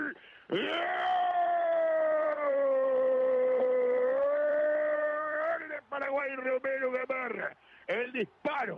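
A male radio football commentator's drawn-out goal cry, "¡Gol!", held for about five seconds with a slowly falling pitch and then breaking into rapid excited commentary.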